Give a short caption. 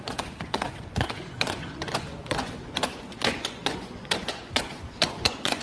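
Boots of a squad of soldiers marching on a tarmac parade ground.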